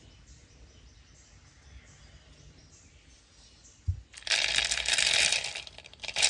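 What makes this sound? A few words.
food handling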